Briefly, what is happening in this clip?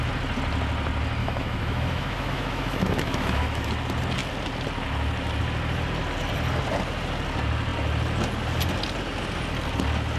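Mercedes Unimog U1700L truck's six-cylinder diesel engine working at low speed over loose rocks, with stones crunching and clicking under the tyres.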